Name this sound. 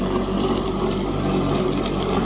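machine motor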